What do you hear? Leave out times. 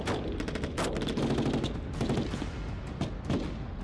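Battle gunfire from reenactors' rifles and machine guns firing blanks.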